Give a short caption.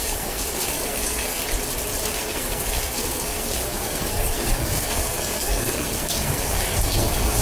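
Steady rain falling.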